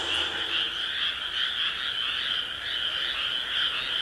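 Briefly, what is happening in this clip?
Night chorus of frogs.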